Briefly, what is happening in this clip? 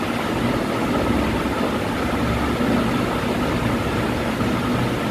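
A steady mechanical hum with background noise, holding an even level throughout.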